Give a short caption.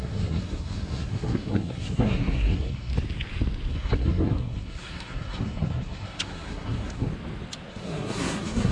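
Wind rumbling on a body-worn camera's microphone.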